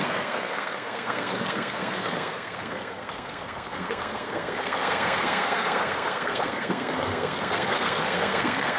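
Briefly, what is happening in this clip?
Small sea waves washing against a rocky shore.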